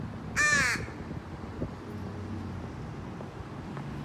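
A crow cawing once, a single harsh call a little after half a second in, over a low steady background rumble.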